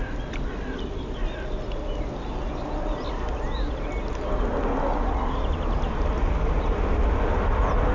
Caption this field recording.
little pond near river elbe, within the flooding zone, light rain, insects, cuckoos, a frog, wind in reed, a high speed train passes in the distance, (SD702, Audio Technica BP4025)